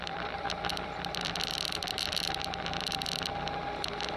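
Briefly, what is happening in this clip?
Go-kart's small engine running at speed, its note rising and falling through the laps, with stretches of rattling clatter from the kart.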